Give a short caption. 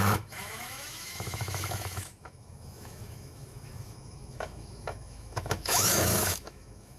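Cordless drill-driver with a T25 Torx bit spinning out the screws of a car's air filter housing.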